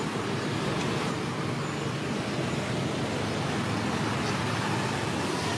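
Steady outdoor background noise, an even hiss and rumble without distinct events and with no monkey calls.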